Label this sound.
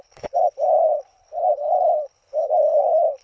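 dove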